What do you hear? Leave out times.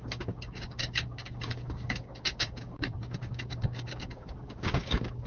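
Irregular small clicks and metallic taps of machine screws, a hex key and aluminium frame bars being handled and screwed together.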